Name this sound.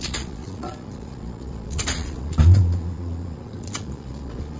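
faucet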